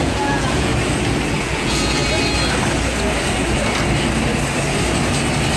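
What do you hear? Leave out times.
Hyundai New Super Aerocity low-floor city bus idling at the kerb, a steady low engine hum.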